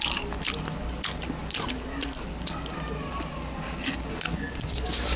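Close-miked eating sounds: chewing noodles with wet mouth clicks about twice a second, then near the end a fork scraping and gathering rice noodles on a banana-leaf-lined plate, closing with two sharp clicks.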